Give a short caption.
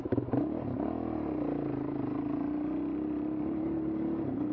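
Dual-sport motorcycle engine running along a dirt trail, its pitch rising and falling as the rider works the throttle.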